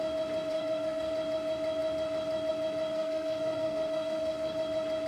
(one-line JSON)
{"title": "Saintes-Maries-de-la-Mer, Frankreich - Château d'Avignon en Camargue - Factory building, 'Le domaine des murmures # 1'", "date": "2014-08-14 13:39:00", "description": "Château d'Avignon en Camargue - Factory building, 'Le domaine des murmures # 1'.\nFrom July, 19th, to Octobre, 19th in 2014, there is a pretty fine sound art exhibiton at the Château d'Avignon en Camargue. Titled 'Le domaine des murmures # 1', several site-specific sound works turn the parc and some of the outbuildings into a pulsating soundscape. Visitors are invited to explore the works of twelve different artists.\nIn this particular recording, you can hear the drone of an old water pump which was once driven by steam, and is now powered by electricity. You will also notice the complete absence of sound from the installation by Emmanuel Lagarrigue in the same facility.\n[Hi-MD-recorder Sony MZ-NH900, Beyerdynamic MCE 82]", "latitude": "43.56", "longitude": "4.41", "altitude": "9", "timezone": "Europe/Paris"}